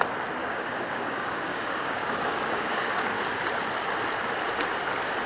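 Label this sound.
stream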